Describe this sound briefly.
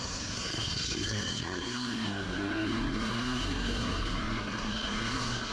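Dirt bike engine ridden hard, its pitch rising and falling over and over as the throttle is opened and closed through the gears, over a constant rush of noise.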